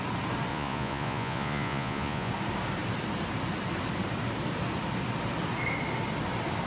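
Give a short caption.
Steady rushing noise from the electric blowers that keep the inflatable slides inflated, with a few faint, brief calls from distant children.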